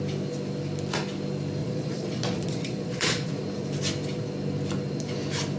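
Trading cards being handled and set down on a playmat: about five short, sharp clicks spread over the few seconds, the loudest a little past the middle, over a steady low hum.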